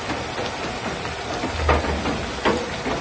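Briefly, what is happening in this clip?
Banana slices deep-frying in hot oil in a wok, the oil sizzling with a steady crackle of small pops. The slices are browning, close to done.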